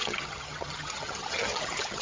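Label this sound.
river water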